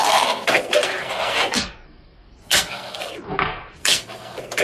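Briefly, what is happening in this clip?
Fingerboard wheels rolling on a wooden desktop, with repeated sharp clacks as the board's tail pops and the board lands during flatground tricks.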